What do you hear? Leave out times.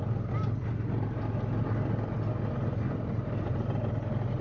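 Small gasoline engine of a Tomorrowland Speedway ride car running steadily under load as the car drives the track: a loud, even low drone with light rattles.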